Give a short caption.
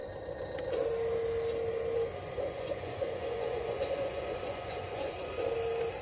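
Huina RC dump truck's small electric motors whining as it tips its bed to dump gravel.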